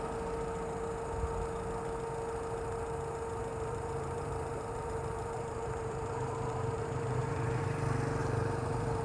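Kia Morning's small petrol engine idling steadily after a remote start from the key fob, with a constant hum over the low rumble.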